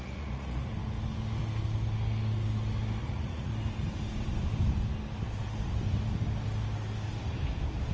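A steady low mechanical hum, like a motor running at a constant speed, under a rumble of wind on the microphone.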